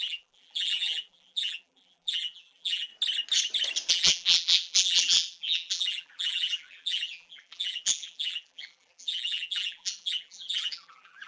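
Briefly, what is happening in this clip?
Budgerigars chattering: a fast run of high chirps and squawks.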